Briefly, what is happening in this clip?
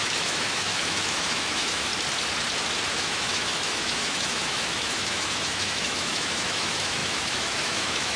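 Heavy rain pouring steadily onto a wet street and pavement: a dense, even hiss of drops that holds at the same level throughout.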